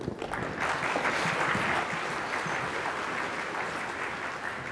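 Audience applauding. It swells within the first second and slowly dies away.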